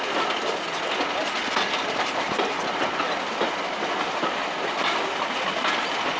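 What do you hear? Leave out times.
Heritage railway carriage running along the track, heard from an open window: a steady rolling rumble broken by irregular clicks and knocks of the wheels over the rail joints.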